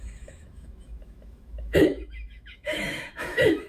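A person spluttering: after a quiet stretch, a sudden loud breathy burst comes about one and a half seconds in, followed by more bursts near the end.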